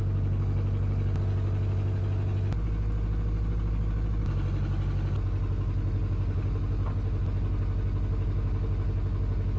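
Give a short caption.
Hydraulic excavator's diesel engine running under changing load.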